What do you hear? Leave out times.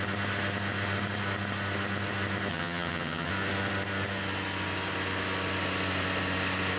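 Two-stroke SKR 125 scooter engine with a handmade TMR performance exhaust, running flat out in a dyno power run with the main jet leaned down. It holds one steady high-revving note for most of the run.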